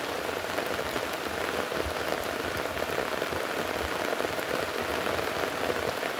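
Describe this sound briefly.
Steady rain falling, an even hiss.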